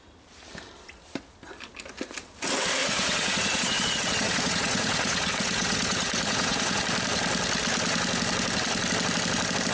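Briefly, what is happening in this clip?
A few light handling clicks.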